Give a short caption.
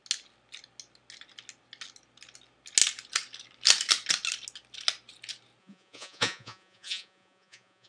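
Plastic clicks and rattles of a Transformers Prime Weaponizer Optimus Prime action figure being handled and turned over, with parts knocking and snapping against each other.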